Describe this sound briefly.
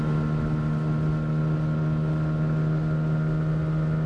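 Two-stroke outboard motor pushing an inflatable dinghy along at a steady speed, its engine note holding one even pitch.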